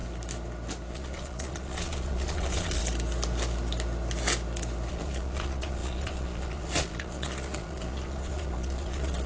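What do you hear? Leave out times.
CDs and their plastic cases and wrapping being handled: scattered sharp clicks and short crinkling over a steady low hum.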